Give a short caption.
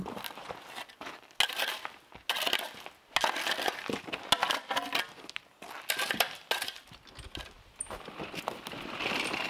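Footsteps crunching through dry leaf litter and twigs, with many sharp cracks and clicks.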